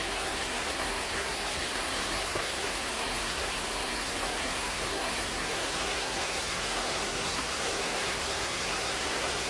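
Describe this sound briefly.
Steady, even rushing noise with no distinct events.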